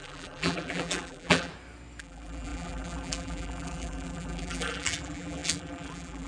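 A few sharp clicks and clunks of metal shop gear being handled and set in place, over a low steady hum that sets in a couple of seconds in.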